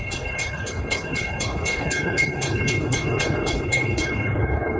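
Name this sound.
crossing bell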